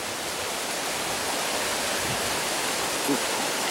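Steady, even hiss of outdoor background noise.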